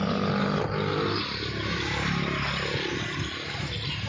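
A car door shut with a single thud about a second in, over the steady hum of a vehicle engine running.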